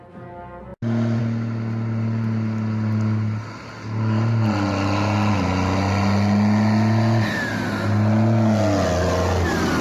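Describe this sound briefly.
Car engine running loud, its pitch stepping up and down.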